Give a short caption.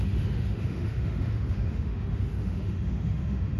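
Mixed freight train cars (tank cars, covered hoppers and boxcars) rolling past at speed: a loud, steady rumble of steel wheels on the rails.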